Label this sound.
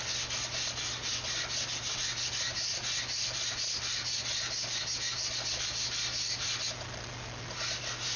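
charcoal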